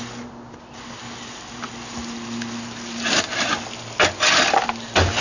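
Hose spray nozzle hissing as it fills a plastic barrel of charcoal with water, the hiss breaking off briefly about half a second in. From about three seconds in, rough scraping and sloshing as the wet charcoal is stirred with a long-handled tool.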